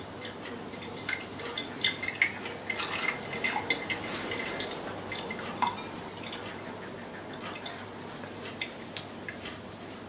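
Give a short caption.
Cinchona bark infusion poured from a saucepan through a cloth-lined sieve into a glass bowl.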